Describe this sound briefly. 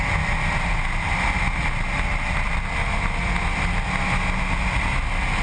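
Steady wind rush over a front-bumper camera's microphone and tyre noise from a Subaru WRX STi at track speed. Beneath it, the car's turbocharged flat-four engine is faintly heard, its pitch drifting up and down.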